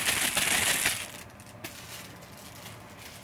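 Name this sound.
plastic bag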